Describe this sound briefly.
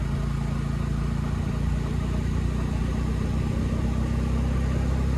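A motorcycle engine running steadily under way.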